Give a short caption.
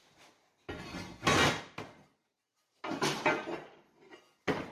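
A flat steel plate being handled against a steel floor and the metal edge of a truck bed.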